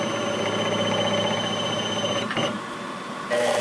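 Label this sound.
CNC machine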